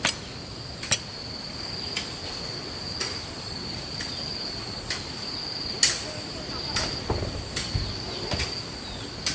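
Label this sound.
knocks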